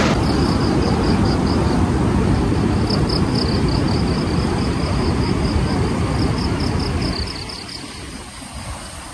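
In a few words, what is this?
insects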